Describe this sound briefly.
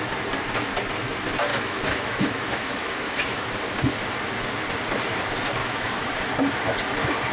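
A slaughtered chicken being plucked and handled by hand in a stainless steel sink: a few scattered sharp taps and knocks against the sink over a steady background hiss.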